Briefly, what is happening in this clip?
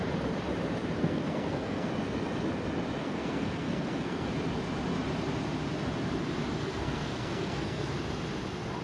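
Test train top-and-tailed by two Class 37 diesel locomotives (English Electric V12 engines) passing close by.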